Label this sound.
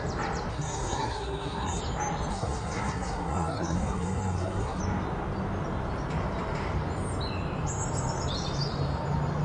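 bird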